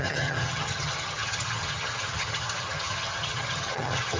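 A plastic spatula knocking and scraping in a nonstick pot of chicken fried down in masala: a couple of sharp knocks near the start and two more near the end. A steady hiss from the pan on the gas stove runs between them.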